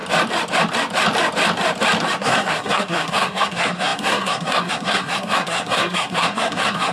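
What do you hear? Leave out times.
Hand mitre saw cutting through a piece of scrap wood with quick, even back-and-forth strokes.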